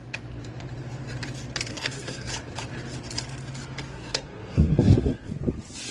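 Small scattered plastic clicks and scrapes as a wall outlet plate is handled and fitted to its wall box, over a low steady hum. About four and a half seconds in comes a louder muffled rumble lasting about a second.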